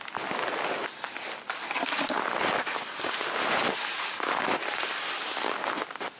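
Skis crunching and swishing through deep snow in irregular bursts as the skier moves, with a few sharp clicks about two seconds in and again past the middle.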